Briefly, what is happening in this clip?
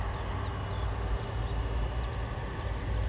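Airbus Voyager KC3 tanker taxiing at low power, its engines giving a steady distant hum and rumble.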